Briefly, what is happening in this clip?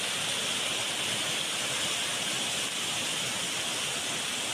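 Waterfall cascading over rocks: a loud, steady rush of water.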